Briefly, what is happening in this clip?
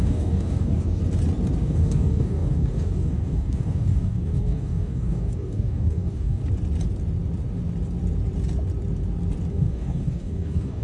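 Airbus A320 cabin noise.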